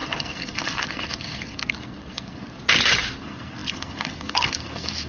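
Live blue crabs being handled in a steel basin: scattered clicks and scrapes of crab shells and legs against each other and the metal. One louder clatter about two and a half seconds in is the loudest sound.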